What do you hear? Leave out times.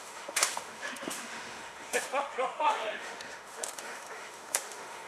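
Quick footsteps through woodland undergrowth, with many sharp snaps and crunches of twigs and leaf litter and knocks of a handheld camera.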